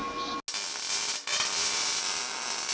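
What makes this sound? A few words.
welding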